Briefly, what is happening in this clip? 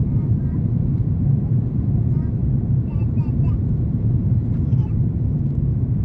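Steady, deep cabin roar inside an Airbus A330-300 on descent, from airflow over the airframe and its Rolls-Royce Trent 772B engines, heard from a window seat behind the wing.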